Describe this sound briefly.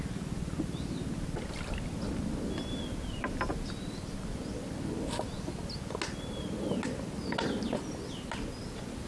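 A wooden boat being paddled across still water.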